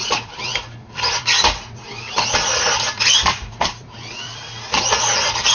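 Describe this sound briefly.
A 1/24-scale FMS FCX24 RC crawler's small electric motor and drivetrain whining in several short throttle bursts as it climbs a steep wooden ramp, its tires spinning and scrabbling on the board for grip. Sharp knocks of the wheels and chassis against the wood come in between.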